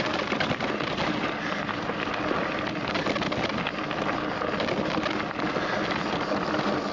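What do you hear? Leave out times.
Loaded bikepacking bike rolling down a rough, stony track: tyres crunching over gravel and the bike rattling, a continuous crackle full of small knocks.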